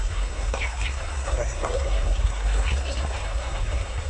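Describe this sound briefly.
Forest birds singing over the faint hiss of a running stream.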